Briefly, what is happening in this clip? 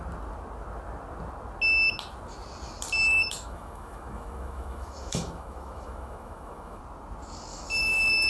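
Handheld optical engine-oil analyzer beeping.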